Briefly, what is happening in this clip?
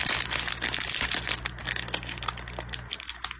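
Plastic booster-pack wrapper crinkling in the hands as it is torn open, in a run of short crackles.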